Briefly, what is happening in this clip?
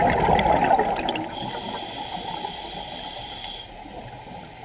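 Scuba diver breathing through a regulator, heard underwater: a short high hiss on each inhale.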